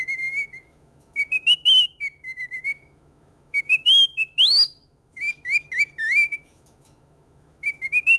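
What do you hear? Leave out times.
Male cockatiel singing.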